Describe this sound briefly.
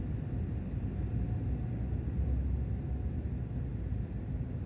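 Steady low rumble of engine and airflow noise inside a passenger airliner's cabin as it descends on approach to landing.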